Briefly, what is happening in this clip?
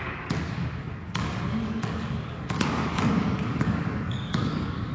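Basketball bouncing on a gymnasium floor during play, irregular thuds as it is dribbled and passed, with brief shoe squeaks and players' voices ringing in the large hall.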